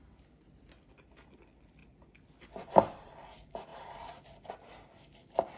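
Knife cutting a rolled kimbap on a cutting board: three sharp knocks of the blade on the board in the second half, with a rustle of the roll being sliced between them.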